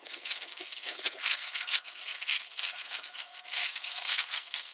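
Blue polyethylene tarp crinkling and rustling as it is unfolded and spread out on the ground, the crackle easing off near the end.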